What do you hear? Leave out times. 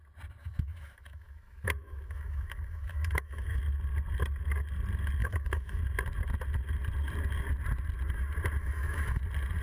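Mountain bike riding fast over a dirt singletrack, heard from a GoPro mounted on the handlebars: a steady low wind rumble on the camera's microphone mixed with the bike rattling and clicking over the ground.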